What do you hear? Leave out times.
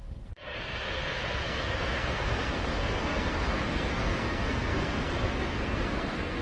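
Electric express train passing at speed on an elevated track.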